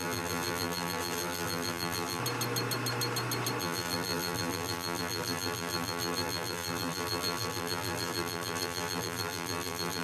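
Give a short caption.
Metalworking machine tool running steadily while machining an aluminum brake caliper bracket.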